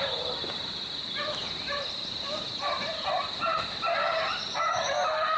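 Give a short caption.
A pack of beagles giving mouth on a rabbit's track: many short, overlapping barks and bawls in clusters.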